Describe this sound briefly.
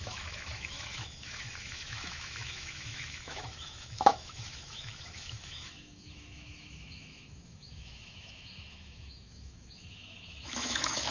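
Water trickling from a pipe into a metal basin of fish being washed by hand.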